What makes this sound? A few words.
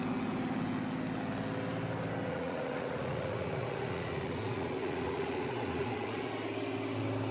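combine harvester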